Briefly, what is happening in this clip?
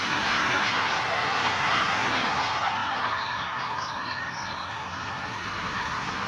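Steady rushing outdoor background noise.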